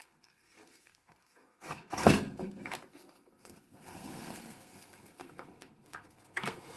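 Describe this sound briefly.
Metal parts of a gas boiler's burner assembly knocking, clattering and scraping as they are handled and worked loose.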